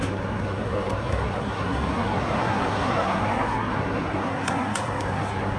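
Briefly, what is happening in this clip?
Street traffic noise.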